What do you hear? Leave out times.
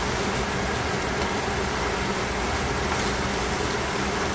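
Sliced pork sizzling in a stainless steel frying pan, a steady hiss, over a steady low hum.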